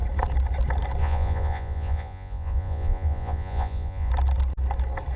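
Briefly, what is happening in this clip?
Mountain bike riding fast over a rough trail, heard through a bike-mounted GoPro: a heavy steady low rumble with constant irregular clicks and rattles.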